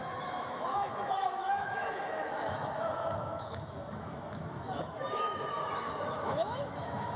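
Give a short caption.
A basketball being dribbled and bouncing on a hardwood gym floor during a game, under continual voices and shouts from spectators and players. The sound echoes around a large gymnasium.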